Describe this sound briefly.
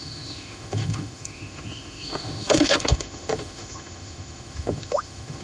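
Wire-mesh crab trap being handled in a wooden boat: scattered knocks and rattles of the trap against the hull.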